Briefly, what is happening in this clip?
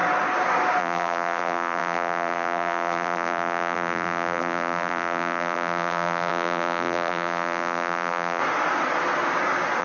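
Steady mechanical background hum, like an air conditioner or fan running. It holds one even level.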